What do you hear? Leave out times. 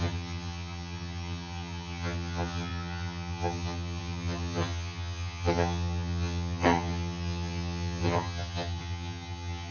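Electric massage chair running.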